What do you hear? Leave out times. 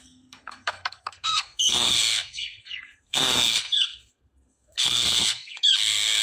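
Indian ringneck parakeet calling.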